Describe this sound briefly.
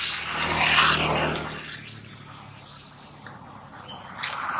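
Steady, high-pitched insect chorus.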